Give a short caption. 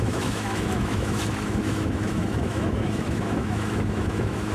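Wind buffeting the microphone on a moving river boat, with the rush of water along the hull and a steady low motor hum underneath.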